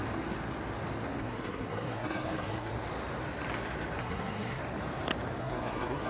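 BNSF double-stack intermodal freight train rolling past at close range: a steady rumble and clatter of well cars on the rails, with a single sharp click about five seconds in.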